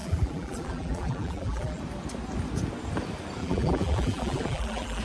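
Footsteps of someone walking on a paved shopping street, amid street ambience with faint voices of passers-by. A louder clatter comes about three and a half seconds in, and a low steady hum begins near the end.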